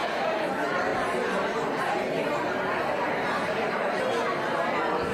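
Indistinct chatter of many people talking at once, a steady blend of overlapping voices with no single voice standing out.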